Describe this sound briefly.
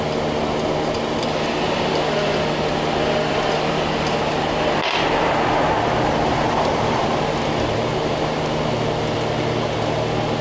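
Steady hum of an electric desk fan running, with two sharp clicks from the aluminium injection mould being handled.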